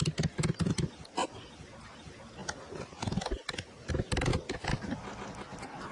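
Hand woodworking on a block of wood: irregular sharp knocks and taps, several in quick runs, with a steadier scraping-like noise starting near the end.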